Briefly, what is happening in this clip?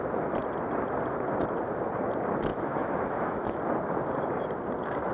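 Steady rushing of wind over the microphone mixed with tyres rolling on a smooth concrete path while riding a bicycle, with a few faint clicks.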